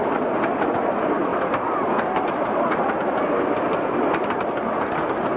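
Loaded miniature-railway passenger cars rolling past, their steel wheels clattering and clicking on the track over a steady rumble.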